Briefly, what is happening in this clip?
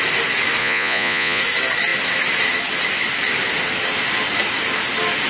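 Brewery bottling-line machinery running: a conveyor carrying full glass bottles and a crate packer loading them into crates. It makes a steady, even hiss with one constant high tone through it.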